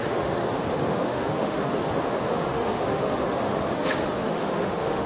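Steady, even outdoor background noise with no distinct source. Two faint, short, high chirps stand out, one right at the start and one about three and a half seconds in.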